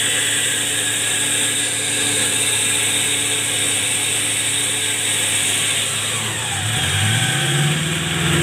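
Suzuki Jimny's engine running at low revs while the 4x4 crawls over a rock ledge. The revs rise about seven seconds in and stay higher as the driver gives it throttle.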